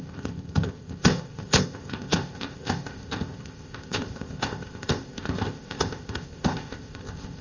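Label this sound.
thumb screw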